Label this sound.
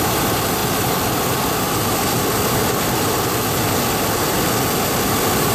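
balloon burner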